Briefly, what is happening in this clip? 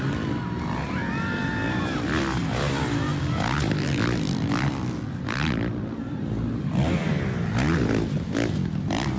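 Motocross dirt-bike engines revving up and down again and again, the pitch rising and falling as the bikes accelerate and back off on the track.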